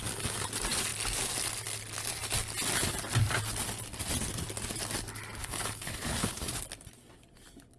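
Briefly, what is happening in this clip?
Clear plastic wrapping crinkling and tearing as hands unwrap grey plastic diorama floor panels.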